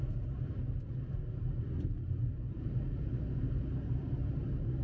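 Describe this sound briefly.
Steady low rumble of a car's engine and tyres on the road, heard from inside the cabin while driving.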